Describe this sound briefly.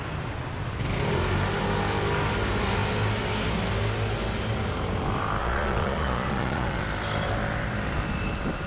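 City road traffic heard from a bicycle: a steady wash of passing motor vehicles, with wind buffeting the microphone.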